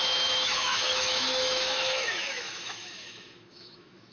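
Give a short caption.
Table saw running at full speed with a steady whine.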